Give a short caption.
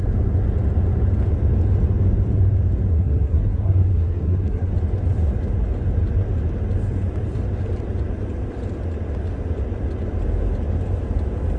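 Car driving along a road.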